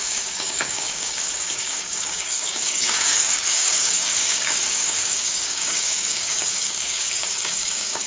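Fish head pieces frying in hot oil in a steel wok: a steady sizzling hiss with a few faint crackles.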